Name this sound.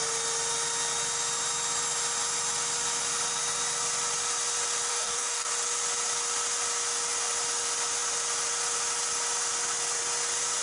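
router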